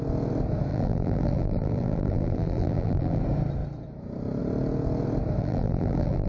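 Honda motorcycle's engine running under way, heard from the rider's seat, with road noise and surrounding traffic. It eases off briefly about three and a half seconds in, then picks up again.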